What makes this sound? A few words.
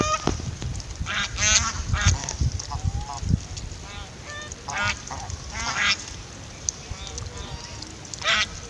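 duck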